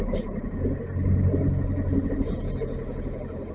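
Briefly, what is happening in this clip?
New York City transit bus running close by, its engine rumble fading as it pulls away. Short hisses of air from its brakes come through.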